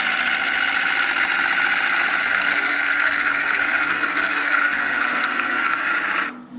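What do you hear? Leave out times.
Wood lathe running while a 3/8-inch bowl gouge cuts the inside of a spinning bowl.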